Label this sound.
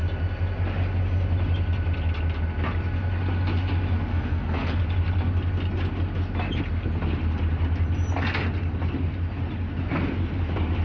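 diesel locomotive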